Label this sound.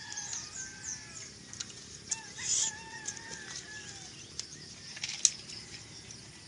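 birds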